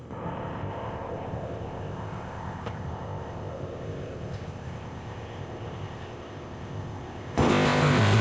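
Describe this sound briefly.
C-130 Hercules four-engine turboprop flying over, a steady low propeller drone.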